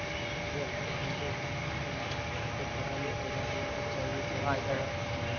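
Indoor market background: a steady machine hum with a few held tones, under faint voices talking nearby, and a short voice about four and a half seconds in.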